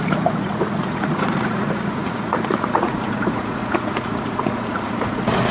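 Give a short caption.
A small boat's motor running steadily.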